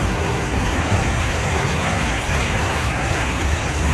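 Steady rushing and splashing of floodwater as a vehicle drives through a flooded road.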